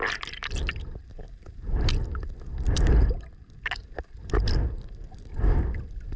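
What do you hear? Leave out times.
Ocean water gurgling and sloshing around a camera held at the surface, with a couple of single splashes.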